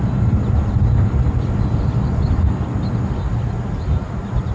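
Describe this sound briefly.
Wind buffeting the microphone in uneven gusts.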